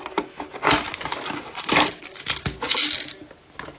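Trading-card pack being opened by hand: its wrapper crinkling and tearing, then the cards sliding and rustling between the fingers, in a string of irregular sharp crackles and clicks.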